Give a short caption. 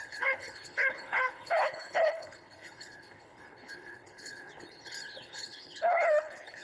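Hunting hounds barking and baying in fast runs, the cry of dogs on a rabbit's trail.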